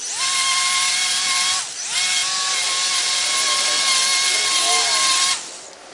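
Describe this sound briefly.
Ryobi 40V battery string trimmer's electric motor whining faintly at a steady pitch while edging.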